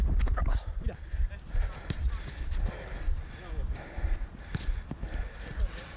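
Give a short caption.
Body-worn camera on a player running on artificial turf: heavy low rumble of movement and wind, with sharp knocks of feet and ball and distant shouts from other players.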